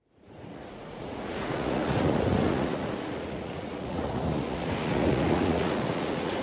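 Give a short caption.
Ocean surf.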